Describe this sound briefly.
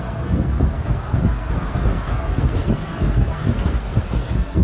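Low, uneven rumble of a moving motorbike, with wind buffeting the microphone.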